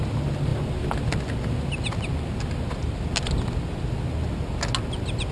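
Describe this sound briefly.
Small birds (American goldfinches, a black-capped chickadee and a tufted titmouse) pecking seed and landing on a clear plastic window feeder: irregular sharp clicks and taps.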